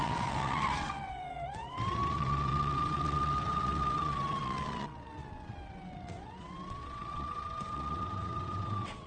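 Police siren wailing: a single tone sweeps up quickly, holds, then slides slowly down, about every four and a half seconds, over the steady hum of a vehicle engine. A rushing noise sits under it in the first second.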